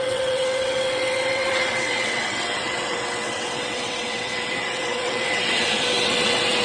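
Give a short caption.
Vacuum cleaner running steadily on fabric sofa upholstery, a constant high motor whine over rushing suction hiss. The pitch dips briefly a few times.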